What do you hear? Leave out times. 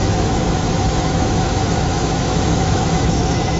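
Bench fume extractor fan running steadily: an even whir with a faint low hum.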